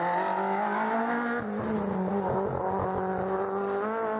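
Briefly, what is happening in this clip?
Renault Clio rally car accelerating hard through and out of a tarmac hairpin at high revs.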